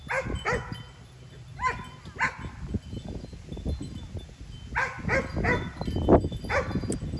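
An animal calling in short, pitched cries, about eight in all and mostly in pairs or threes, with a low rumble beneath.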